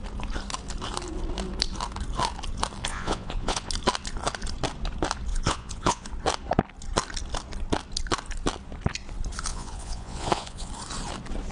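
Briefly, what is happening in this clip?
Close-miked biting and chewing of a chunk of hard ice, with dense, rapid crunching and crackling.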